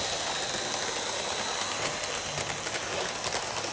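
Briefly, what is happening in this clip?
HO scale Fleischmann model electric multiple unit running on track: a small motor's whirr and wheels clicking over the rail joints.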